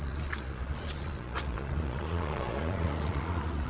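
Ford F550's 6.7-litre Power Stroke diesel idling: a steady low rumble, with a few faint ticks over it.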